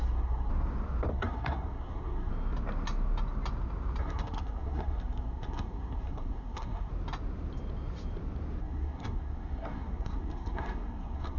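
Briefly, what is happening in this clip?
Light scattered clicks and small metal clatter from hands handling a tiny folding metal pocket stove and Esbit fuel tablets.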